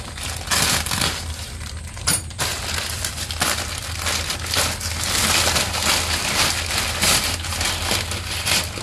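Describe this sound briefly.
Plastic poly mailer being handled and ripped open by hand.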